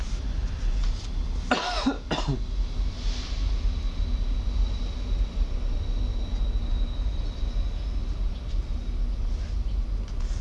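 A man coughs once about one and a half seconds in, over a steady low background rumble.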